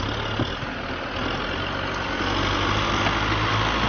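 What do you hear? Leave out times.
Kubota tractor's diesel engine running steadily under load as its front dozer blade pushes soil.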